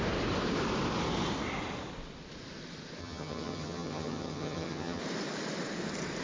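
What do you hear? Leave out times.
Surf washing onto a sandy beach, with wind buffeting the microphone.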